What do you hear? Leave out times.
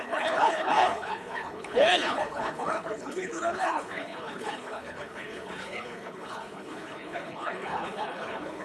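Many voices talking over one another in indistinct chatter.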